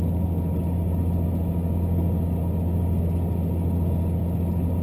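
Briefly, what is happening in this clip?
Diesel limited express train running, heard inside the passenger car: a steady engine drone under a haze of running noise.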